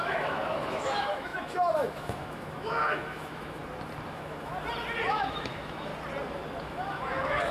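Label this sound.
shouting voices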